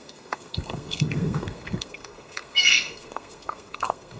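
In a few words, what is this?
feral hog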